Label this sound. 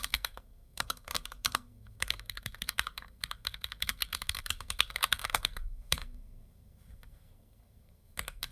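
mechanical keyboard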